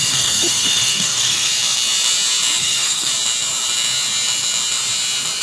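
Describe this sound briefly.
TIG welding arc on an aluminium diesel fuel tank: a steady high buzzing hiss as a weld bead is laid with filler rod.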